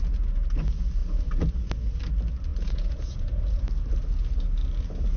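Car driving on a city street: steady low rumble of engine and road, with scattered faint ticks.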